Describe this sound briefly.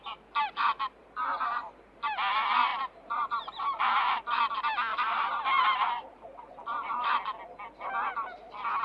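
A flock of geese honking, many calls overlapping.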